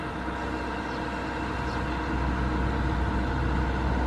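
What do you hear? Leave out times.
Kubota DC-105X rice combine harvester's diesel engine running steadily, with the steady whir of its machinery.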